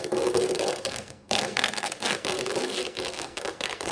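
Excess carbon-fibre vinyl wrap film being peeled off the edge of a car hood, the adhesive tearing loose in a continuous crackling rasp. There is a short break about a second in.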